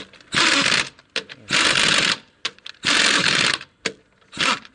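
Rapid metallic clicking in about six short bursts, with brief pauses between them: a wrench tightening fasteners on a GAZ-3308 truck as the axle shaft is fitted into the differential.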